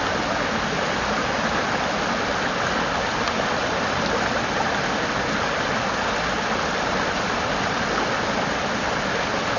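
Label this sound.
stream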